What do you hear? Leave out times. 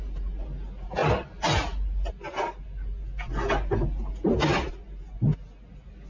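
Hard plastic parts of a toy horse-stable play set being handled and fitted together: irregular clicks and knocks as stall panels and gates are set down and pressed into the base.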